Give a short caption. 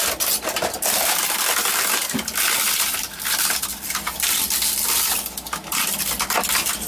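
Twin-shaft industrial shredder tearing up plastic printer parts: a dense, continuous run of cracking, snapping and crunching plastic as the cutter discs chew through.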